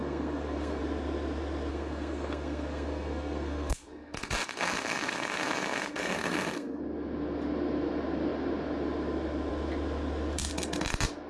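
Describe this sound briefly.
Electric arc welding on a sheet-steel tractor nose cone.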